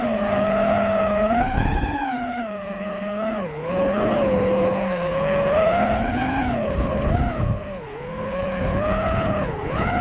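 FPV racing quadcopter's electric motors and propellers whining, the pitch rising and falling with the throttle and dipping sharply three times.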